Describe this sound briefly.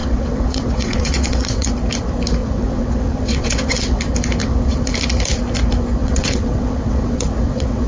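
Trading cards and plastic sleeves being handled in a cardboard box: scattered clicks and rustling.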